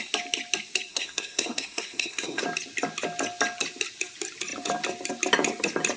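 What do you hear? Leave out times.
Egg and milk being beaten in a bowl for an egg wash.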